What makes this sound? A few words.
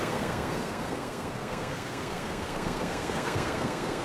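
ocean waves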